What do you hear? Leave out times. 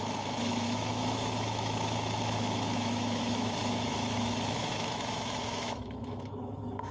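Sewing machine running steadily, stitching freehand embroidery through fabric stretched in a hoop, with a constant low hum.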